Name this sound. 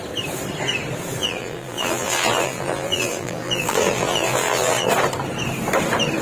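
painting board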